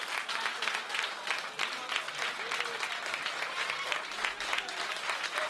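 A small group of people applauding: many hands clapping steadily, without a break.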